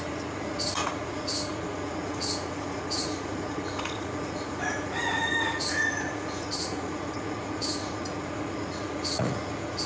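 Dal paste being scraped out of a steel mixer-grinder jar into a steel bowl, ending in a sharp metal knock about a second before the end as the jar is set down. A brief pitched sound about halfway through, a steady hum and a faint high tick repeating about every two-thirds of a second sit underneath.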